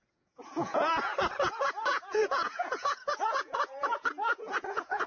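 Several people laughing hard and without a break, starting about half a second in.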